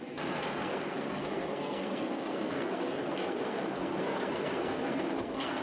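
Blacksmith's coal forge fire roaring under air from the hand-worked bellows: a steady rushing rumble that starts suddenly about half a second in, with a few light clicks near the end.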